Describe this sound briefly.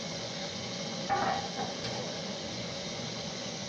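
Pot of jollof rice boiling hard, a steady bubbling hiss with steam.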